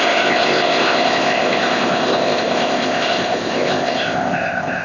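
A short freight train of covered hopper cars rolling past at speed: a steady rumble of steel wheels on rail with a ringing tone in it, dropping away about four seconds in as the last car goes by. A few steady high tones come in near the end.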